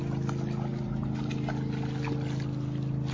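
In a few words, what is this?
engine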